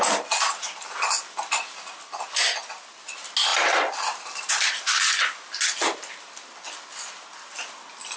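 Clay pots and metal implements clinking and knocking as they are handled on a tabletop: an irregular clatter of sharp strokes, loudest about three and a half seconds in, growing fainter over the last few seconds.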